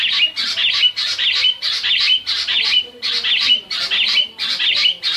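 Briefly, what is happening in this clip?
Rock bush quail calling.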